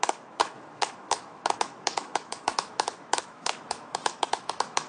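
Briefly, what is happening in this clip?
Seven people clapping their hands, each at a slightly different steady tempo, so the claps drift in and out of step with one another.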